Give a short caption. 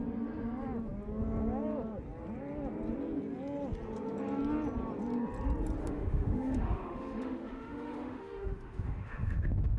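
A herd of cattle mooing, many calls overlapping one another.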